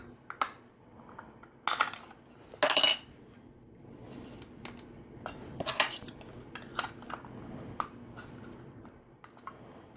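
Plastic LEGO pieces clicking and clattering as they are handled and snapped together, with two louder clacks about two and three seconds in.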